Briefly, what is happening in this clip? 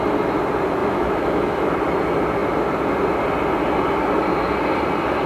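Boeing 737-800's CFM56-7B turbofan engines running at taxi thrust: a steady jet rumble and hiss with a faint, even whine.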